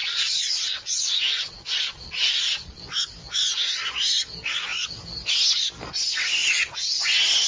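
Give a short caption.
Loud mongoose (garangan) calls played as a hunting lure: an unbroken run of harsh, raspy chattering in quick pulses.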